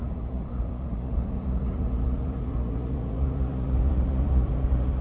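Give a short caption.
Motorcycle engine pulling steadily on the move, with wind rumbling low on the microphone.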